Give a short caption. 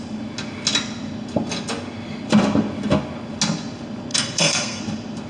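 Metal bottom cover panel of a drinking fountain being handled and fitted back into place: irregular metallic knocks and clatters, over a low steady hum.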